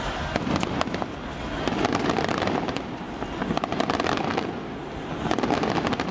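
Aerial fireworks shells bursting in rapid succession, with dense crackling made of many quick overlapping pops.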